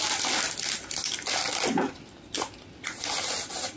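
Soft plastic tissue pack crinkling in several rustling bursts as it is handled and a facial tissue is pulled out.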